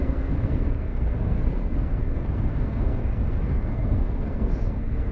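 Steady wind rush on a helmet-mounted microphone of a Yamaha Ténéré 700 adventure motorcycle cruising at about 50 km/h, with the low drone of its engine underneath.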